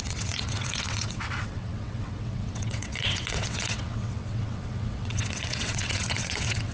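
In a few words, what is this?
pin art toy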